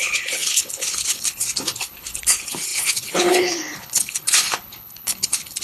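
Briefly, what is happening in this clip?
Plastic bubble wrap crinkling and crackling as it is handled and cut open with a knife.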